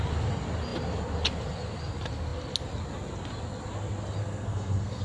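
Low, steady engine hum that swells a little from about four and a half seconds in, with two short sharp clicks in the middle.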